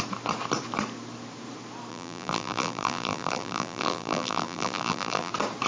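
Handling noise on the camera's microphone: sharp clicks and scratches, a few in the first second, then after a short pause a quicker irregular run of about four a second.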